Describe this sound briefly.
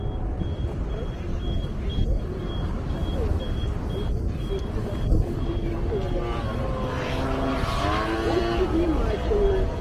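City street traffic: cars running by on the road.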